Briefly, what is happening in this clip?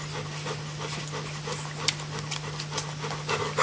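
Flat-coated retriever mother panting steadily while her three-day-old puppies nurse against her, with faint clicks throughout.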